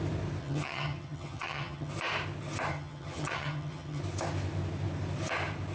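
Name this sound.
kitchen knife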